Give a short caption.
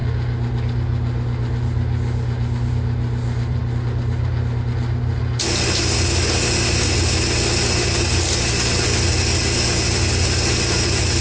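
A small electric motor running steadily with a low hum and an airy rush.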